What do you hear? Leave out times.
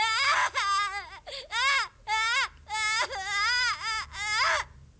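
A high-pitched voice whimpering and crying in a run of short wavering wails, each rising and falling in pitch, with short gaps between them.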